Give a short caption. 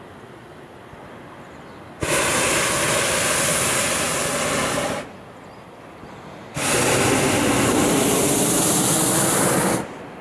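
Hot-air balloon propane burner firing in four blasts, each a steady rushing noise that starts and stops abruptly.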